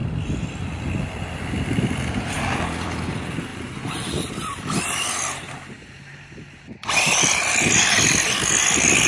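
Electric motor and tyres of a 1:16 off-road RC truck whining and rolling over asphalt as it drives. The sound dips about five and a half seconds in, then comes back much louder about seven seconds in as the truck runs close by.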